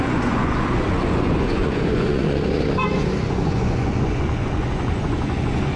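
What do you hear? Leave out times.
Wind rushing over the camera microphone of a road bike in motion, mixed with road traffic noise from passing cars and motorcycles.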